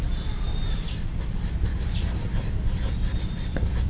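Marker pen writing on a whiteboard: light scratchy strokes, with a thin high squeak of the tip twice.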